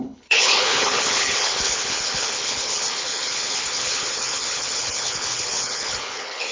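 Small cordless angle grinder with an abrasive disc grinding a part, a steady grinding hiss over the motor's whine. It starts suddenly about half a second in, and near the end the grinding stops and the disc spins down.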